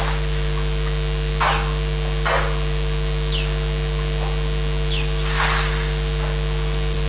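Steady low electrical hum, with four faint short rushes of noise and two brief high squeaks that fall in pitch.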